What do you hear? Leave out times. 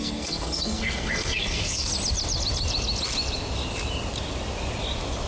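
Forest birds calling with quick trills and chirps, over a series of short, sharp, noisy puffs and rustles.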